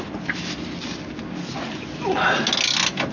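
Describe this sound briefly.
Hand socket ratchet being worked back and forth to undo a 13 mm bolt.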